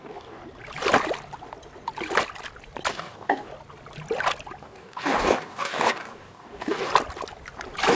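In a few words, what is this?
water splashing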